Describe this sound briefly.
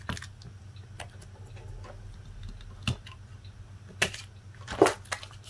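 Scattered light clicks and taps of small tools and parts being handled while a Xiaomi Redmi 8A phone is worked on.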